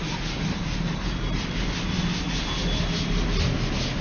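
A chalkboard duster wiping chalk off a blackboard in quick, repeated back-and-forth strokes.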